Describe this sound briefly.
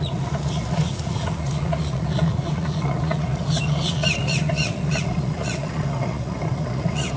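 Outdoor ambience.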